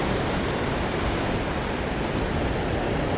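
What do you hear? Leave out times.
Rough ocean surf washing and breaking against a rocky shoreline, an even rushing that swells louder a few times.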